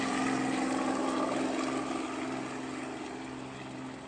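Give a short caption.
Robinson R44 piston-engined helicopter flying away after takeoff.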